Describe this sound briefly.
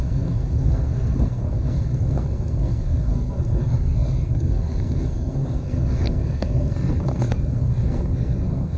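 Wind buffeting the microphone of a bicycle-mounted GoPro, over a steady deep rumble of tyres on asphalt while riding.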